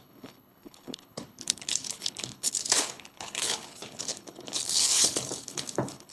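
A foil-wrapped Lorcana trading-card booster pack being torn open and crinkled by hand: irregular crackling rustles that start after about a second and a half and are loudest a little before the end.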